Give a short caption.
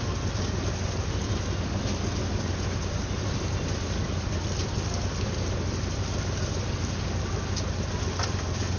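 Boat engine running steadily with a low drone, under a constant hiss of water and wind.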